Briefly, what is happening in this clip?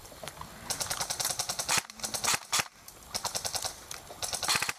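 Airsoft guns firing several bursts of rapid shots.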